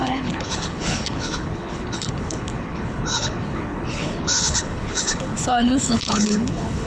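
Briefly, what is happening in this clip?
Young goat bleating over and over, the calls coming thickest in the first two-thirds, with people's voices around it.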